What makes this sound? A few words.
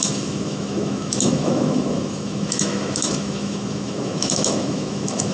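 computer mouse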